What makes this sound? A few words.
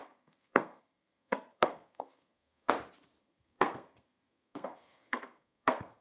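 high heels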